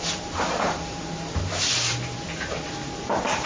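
Whiteboard marker sounds: light taps and a scratchy stroke of a marker on the board, then a few sharper plastic clacks near the end as a marker is handled at the board's tray.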